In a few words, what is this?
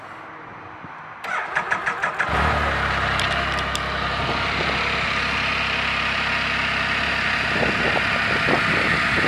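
motorcycle engine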